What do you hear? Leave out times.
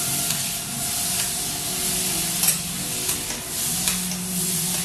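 Food sizzling on a teppanyaki steel griddle while metal spatulas scrape and clack against the plate.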